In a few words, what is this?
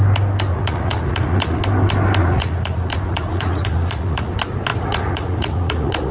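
practice pad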